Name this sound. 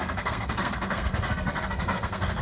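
steam locomotive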